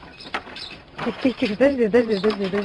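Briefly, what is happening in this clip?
Scattered knocks and clatters.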